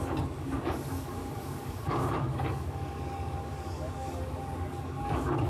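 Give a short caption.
Volvo EC210 hydraulic excavator working in a trench: a steady diesel engine and hydraulic hum.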